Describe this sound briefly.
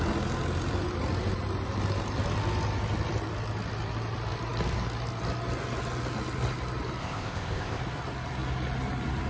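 Ford 3600 tractor's three-cylinder engine running steadily on the move at road speed.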